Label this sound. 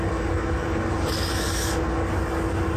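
room hum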